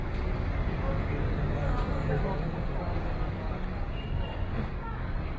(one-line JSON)
{"title": "Jian road, Shanghai - in the Street", "date": "2013-11-26 17:38:00", "description": "Walking the streets in the small community, Pedestrians, Traffic Sound, Binaural recording, Zoom H6+ Soundman OKM II ( SoundMap20131126- 30)", "latitude": "31.22", "longitude": "121.48", "altitude": "9", "timezone": "Asia/Shanghai"}